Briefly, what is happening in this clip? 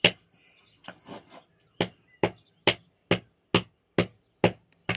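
Hammer striking a stone fossil nodule over and over to split it open.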